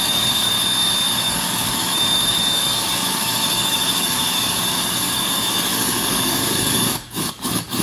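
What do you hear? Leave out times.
DeWalt 20V cordless drill running steadily with a glass-and-tile bit grinding into the ceramic wall of a tequila bottle.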